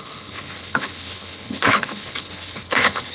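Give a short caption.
Kitchen knife chopping green onions on a plastic cutting board.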